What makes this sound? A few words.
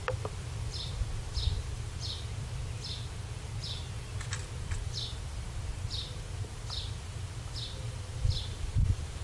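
bird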